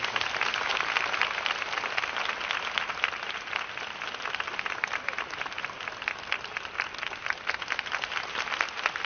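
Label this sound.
applause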